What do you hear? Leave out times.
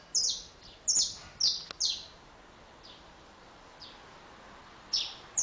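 Small birds chirping: short, high, slightly falling notes, some single and some in quick runs of four or five, over a steady faint hiss.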